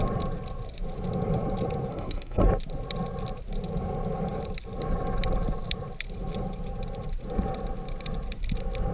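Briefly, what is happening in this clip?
Underwater sound picked up by a diver's camera in its waterproof housing.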